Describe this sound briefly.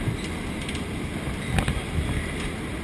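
Heavy hailstorm heard from behind window glass: a steady rush of falling hail and rain, with scattered sharp ticks and knocks of hailstones striking the pane.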